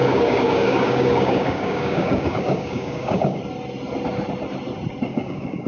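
Shizuoka Railway 1000 series two-car electric train passing close by, its running gear giving a steady hum and its wheels clicking over the rail joints. The sound fades from about two seconds in as the train moves away.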